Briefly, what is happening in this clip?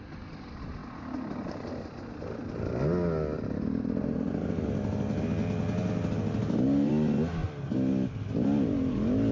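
Dirt bike engine revving unevenly in quick throttle blips, its pitch swinging up and down.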